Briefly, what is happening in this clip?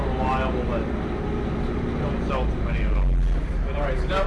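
Generac generator sets running steadily, a low drone with a constant tone under background chatter.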